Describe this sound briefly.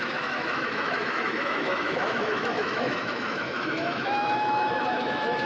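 Model steam locomotive and coaches running along a layout's track, a fine rapid clicking over the steady murmur of a crowded exhibition hall.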